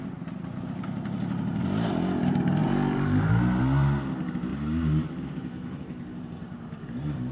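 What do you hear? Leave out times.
Suzuki A100 motorcycle's single-cylinder two-stroke engine being ridden, its pitch climbing and dropping again and again as it revs up through the gears and back off.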